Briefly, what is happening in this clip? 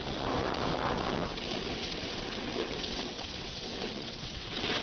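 Wind buffeting a skier's camera microphone during a run downhill, mixed with the hiss and scrape of skis sliding on packed snow.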